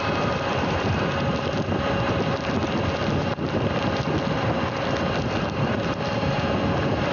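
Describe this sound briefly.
Sur-Ron Light Bee electric dirt bike riding at a steady speed: an even electric motor and drivetrain whine over tyre hiss on the wet road, with wind buffeting the microphone.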